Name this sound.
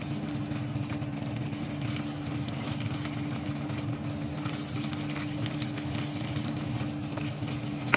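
frying pan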